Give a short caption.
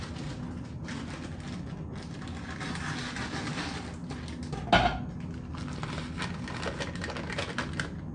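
Foil seasoning sachet of kare-kare mix crinkling and rustling as it is handled and torn open.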